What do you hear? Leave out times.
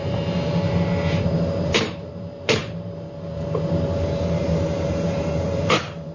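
A pneumatic brad nailer firing nails into wooden cabinet panels.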